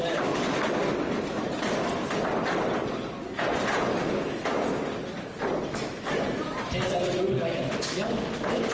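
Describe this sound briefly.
Repeated thuds and slams of wrestlers' bodies hitting the ring canvas, with people's voices talking and calling out over them, on a rough handheld-camcorder recording.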